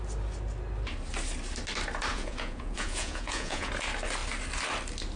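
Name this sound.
seed packet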